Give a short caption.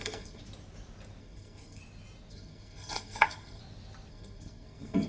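Kitchenware being handled: scattered clinks and knocks of dishes, pans and cutlery, some with a short ring.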